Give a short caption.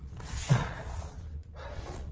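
A man breathing hard after a set of push-ups.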